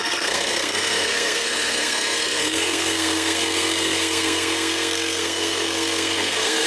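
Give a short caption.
Jigsaw cutting through plywood.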